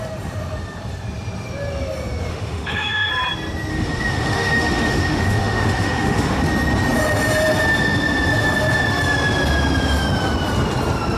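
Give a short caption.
A MUNI Metro streetcar running on the rails with its wheels squealing.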